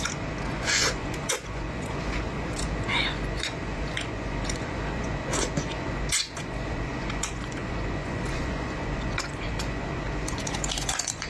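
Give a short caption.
Close-up eating of shell-on shrimp in chili sauce: irregular crunches and cracks of shell, wet sucking and lip smacks, over a steady low hum.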